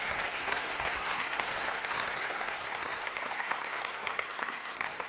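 A large audience applauding: dense, steady hand clapping from a full hall, beginning to die down near the end.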